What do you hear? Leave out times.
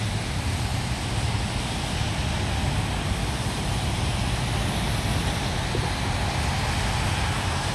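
Road traffic on wet pavement.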